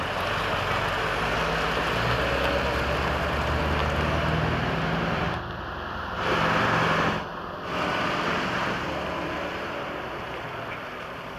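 Heavy lorry diesel engine running at low speed as an articulated lorry manoeuvres. The sound breaks off abruptly twice near the middle and fades over the last few seconds.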